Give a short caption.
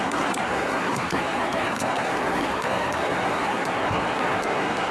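Steady running noise of a moving vehicle heard from inside, with a faint steady whine and scattered small clicks and ticks.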